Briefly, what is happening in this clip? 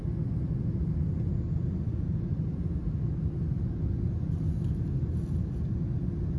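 Steady low rumble inside a jet airliner's cabin in cruise flight: the drone of its turbofan engines and the rush of air past the fuselage.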